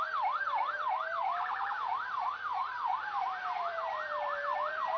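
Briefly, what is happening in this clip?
Police escort sirens sounding together: one in a fast yelp, another in a slower rising-and-falling wail.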